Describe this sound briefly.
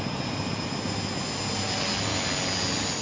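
Align T-Rex 450 Pro electric RC helicopter flying overhead.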